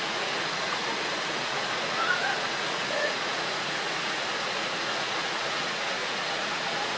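Steady rushing noise, with a few faint brief sounds between one and a half and three seconds in.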